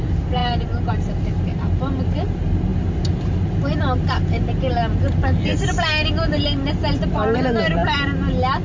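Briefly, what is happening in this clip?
Steady road and engine rumble inside a moving car's cabin, under people talking.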